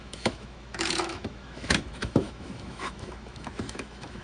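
Cardboard doll packaging being handled and pried open: scattered clicks and scrapes, with a short rustling scrape about a second in.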